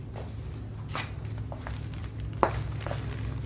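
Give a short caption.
Footsteps and rustling handling noise as a person comes up to the camera and settles into a wicker chair.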